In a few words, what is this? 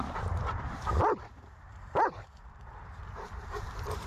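dog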